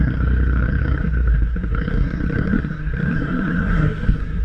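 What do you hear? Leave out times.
KTM 250 SX-F single-cylinder four-stroke motocross engine heard on board while riding.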